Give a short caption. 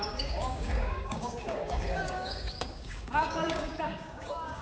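Rackets striking a shuttlecock and shoes on a wooden gym floor during a family badminton rally: scattered sharp hits in a large hall.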